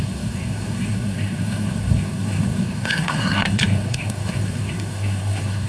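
A steady low hum, with a small bird chirping faintly in short repeated notes and a few sharp clicks.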